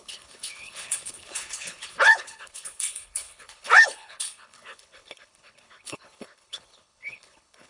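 Working kelpie barking: two sharp, loud barks about two and three and a half seconds in, with a few weaker calls near the start and light knocks and clatter throughout.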